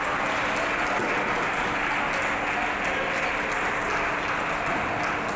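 Steady crowd din in a table tennis hall, with faint sharp clicks of table tennis balls from play.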